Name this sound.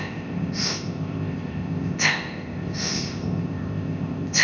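breathing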